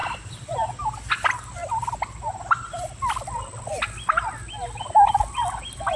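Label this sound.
turkey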